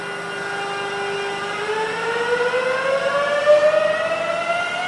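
Flytoget airport express electric train's traction motors whining as it pulls away: a steady tone that begins to rise in pitch about two seconds in as the train accelerates.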